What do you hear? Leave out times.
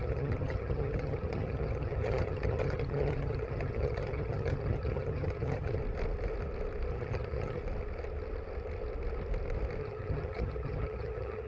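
Wind buffeting and road noise picked up by a rear-facing camera mounted on a moving road bicycle: a steady low rumble with a continuous hum over it.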